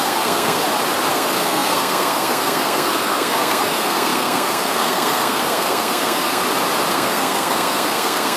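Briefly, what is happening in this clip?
Waterfall crashing down over rock and boulders: a steady, loud rush of water.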